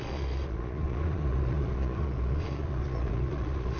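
Steady low rumble of wind and motion noise on the microphone while riding along a paved path.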